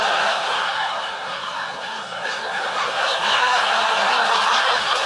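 A theatre audience laughing together, a steady wash of crowd laughter that dips slightly and swells again about three and a half seconds in.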